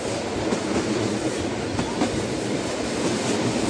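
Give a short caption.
Lilac limited express train running, heard from inside the passenger carriage: a steady rumble of wheels on track with frequent sharp clicks over the rails.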